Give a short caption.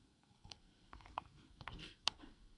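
Precision Torx screwdriver turning a stripped screw out of a laptop hard drive's metal case: many small irregular clicks and short bouts of gritty creaking as the bit grips and the screw turns.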